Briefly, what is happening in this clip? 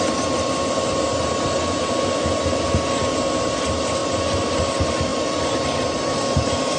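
Carpet extractor running steadily: a vacuum motor's even, high whine over a rushing hiss of suction.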